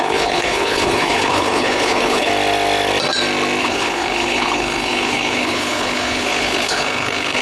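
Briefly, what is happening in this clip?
A capsule espresso machine's pump buzzes steadily as it brews a shot of espresso. It runs in two long stretches.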